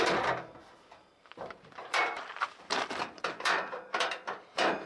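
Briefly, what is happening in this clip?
Camp cooking gear being handled at a vehicle's tailgate: scattered knocks, clatters and rubbing as items are pulled from plastic crates and a two-burner camp stove is set out.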